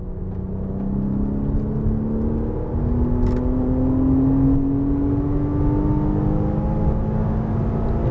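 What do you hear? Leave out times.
Porsche Cayman S flat-six heard from inside the cabin under hard acceleration on track: the engine note climbs in pitch through each gear and drops back at each upshift, several times over, over steady road and wind rumble.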